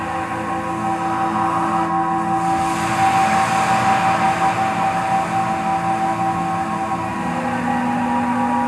Room recording in a container studio with natural reverb and faint cicadas. Made with a Marantz PMD661 & a pair of DPA 4060s.
TX, USA